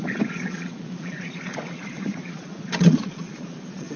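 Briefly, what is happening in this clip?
Steady low hum on a fishing boat.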